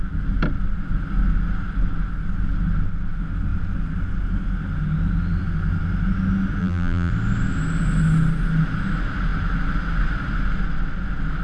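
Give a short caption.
Ford F350 pickup driving, with a steady low rumble of engine and road noise.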